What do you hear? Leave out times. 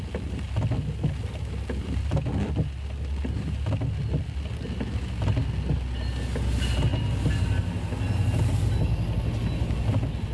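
Steady low rumble of rain and wind on a parked car, heard from inside.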